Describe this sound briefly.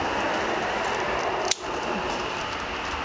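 Handling and cutting noise as a chain pickerel is cleaned with kitchen shears on a plastic cutting board.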